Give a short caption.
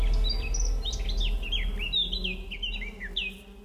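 Birds chirping in a quick run of short, falling notes over a bee's steady low buzz and a deep rumble.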